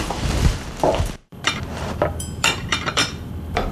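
Plates and cutlery clinking: several light clicks and clinks, some with a short ring, as a plate is set down and a fork works on a plate. They start about halfway in, after a soft room-tone stretch that drops out for a moment.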